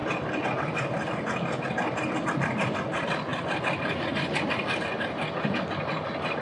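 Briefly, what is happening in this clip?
Mercury 200 outboard motor on a small boat running as the boat moves away.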